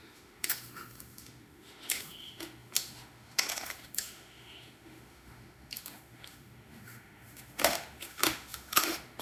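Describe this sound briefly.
Chewing dry 'black hole' edible clay chunks: crisp crunches as the pieces break between the teeth.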